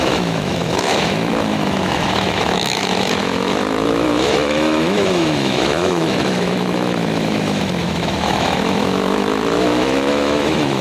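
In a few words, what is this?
dirt bike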